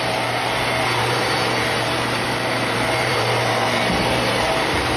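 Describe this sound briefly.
Hart Pet Grade upright vacuum cleaner running steadily while it is pushed over carpet.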